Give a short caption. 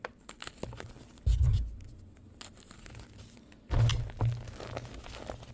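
Friction Labs Super Chunky climbing chalk crushed and squeezed between the fingers in a plastic tub.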